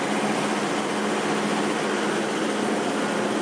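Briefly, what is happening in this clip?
60 kW diesel generator set running steadily at close range: an even, loud engine drone with a faint steady hum over it.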